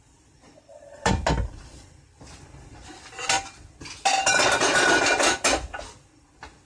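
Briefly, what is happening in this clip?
A metal pot and pans clattering and knocking while a pot is washed out at the sink.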